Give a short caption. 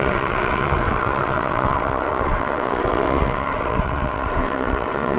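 Dual Pro (Dragon Lightning V2) electric scooter's twin hub motors whining under hard acceleration to about 60 km/h.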